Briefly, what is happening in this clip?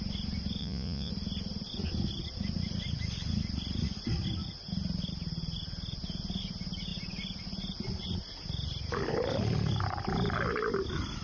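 Leopards growling low in repeated rumbling bouts during mating.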